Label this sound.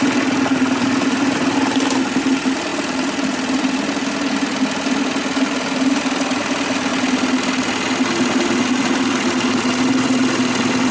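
sewing machine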